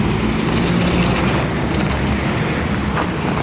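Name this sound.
dog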